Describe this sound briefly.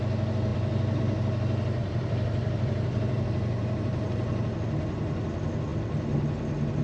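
A Plymouth Superbird's 543-cubic-inch V8 running steadily, heard from inside the cabin.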